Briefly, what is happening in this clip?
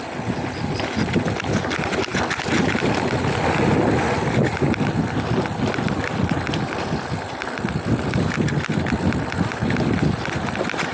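Mountain bike rolling fast along a dirt singletrack: tyres on loose dirt and small stones, with a constant rattling and clicking from the bike and wind on the microphone.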